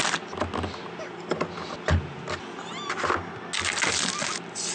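Plastic toy parts and packaging handled close up: scattered light clicks and taps, a sharper knock about two seconds in, then a run of plastic film crinkling near the end.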